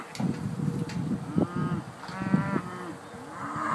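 Scottish Highland cattle mooing in several drawn-out calls.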